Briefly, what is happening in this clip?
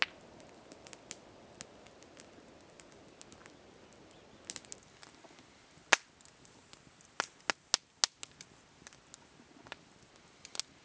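Wood campfire crackling.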